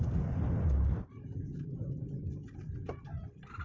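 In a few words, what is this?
metal frame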